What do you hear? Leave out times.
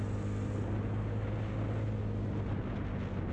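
Small motor scooter engine running at a steady speed while riding, with wind rushing over the microphone.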